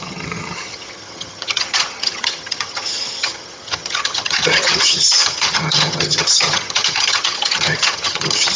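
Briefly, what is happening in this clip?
Computer keyboard typing.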